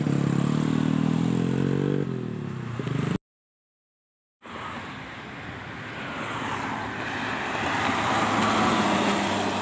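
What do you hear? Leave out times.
Intercity buses passing on a highway, with a steady rush of engine and tyre noise that swells as each one nears, broken by two short silences.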